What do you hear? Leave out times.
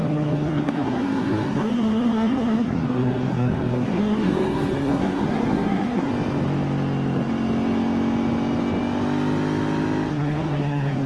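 KTM 890 Duke R's parallel-twin engine through an HP Corse Evoxtreme 310 exhaust with its dB killer fitted, heard from the rider's seat while riding: its pitch climbs under throttle, drops sharply at gear changes and when the throttle closes, and holds steady on cruising stretches.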